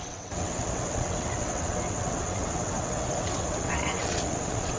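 Outdoor insect chorus: a steady, high-pitched trill that runs on without a break, over a rough low-pitched noise. The sound dips briefly about half a second in.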